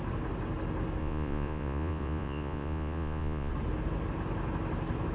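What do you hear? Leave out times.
Crane truck's engine running steadily, a low even rumble with a faint steady hum.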